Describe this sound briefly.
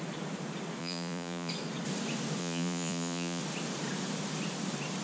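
Small birds calling.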